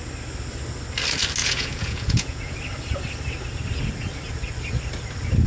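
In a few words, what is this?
pebbles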